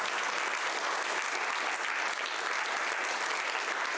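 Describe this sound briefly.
Audience applauding steadily.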